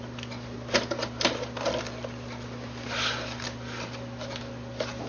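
A few light clicks and taps from a hand handling the plastic back casing of an LCD monitor, about a second, a second and a half and one and a half seconds in, over a steady low electrical hum.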